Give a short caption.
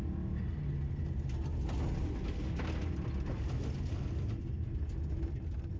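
Rally car heard from inside the cabin on a snowy, icy dirt road: engine running with its pitch rising and falling as the car speeds up and eases off, over steady tyre and road noise, with a few short hissing sprays from the road under the car.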